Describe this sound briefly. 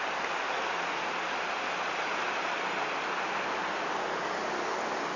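Mountain stream flowing over rocks, a steady rushing of water.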